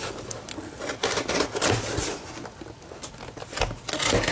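Cardboard shipping box handled and its packing tape pulled open, with scattered scrapes and clicks. A denser rustling and tearing comes near the end.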